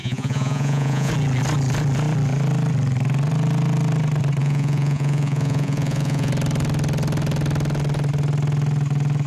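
Suzuki Shogun 125's single-cylinder four-stroke engine idling through an aftermarket RPL racing exhaust. Between about a half and two and a half seconds in, the note dips and rises a few times, then it holds a steady idle.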